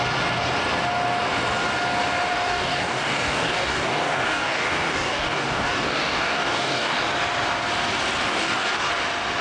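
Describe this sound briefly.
Boeing 787-8's twin turbofan engines at takeoff thrust during the takeoff roll and lift-off: a steady jet roar with a faint whine running through it.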